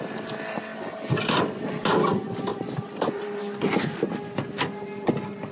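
Metal seat frame knocking and clanking against the boat's deck as it is handled and tipped over, in a string of sharp knocks, the two loudest about one and a half seconds in. A faint steady hum runs underneath.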